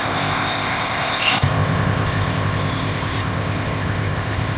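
Armoured military vehicle's engine running steadily, with a low, even hum; the engine note shifts slightly about one and a half seconds in.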